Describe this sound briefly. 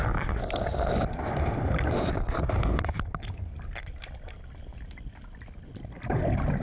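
Underwater gurgling and bubbling of water against a GoPro housing, with scattered knocks.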